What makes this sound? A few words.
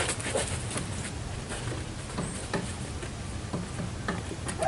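footsteps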